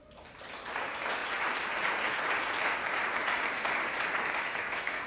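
Audience applauding, swelling in about half a second in and tapering off near the end.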